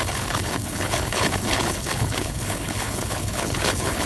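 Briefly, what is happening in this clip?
Senko hanabi (Japanese hand-held sparkler) burning, with faint, irregular crackling as its glowing bead forms and throws sparks.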